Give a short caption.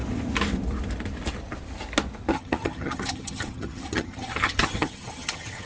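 Hands working at a box to get it open: irregular clicks, scrapes and rustling of the packaging, over a steady low hum.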